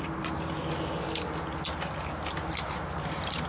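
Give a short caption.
Close-up eating sounds: chewing and sucking meat off gamjatang pork back bones, with chopsticks clicking against bowls and plates.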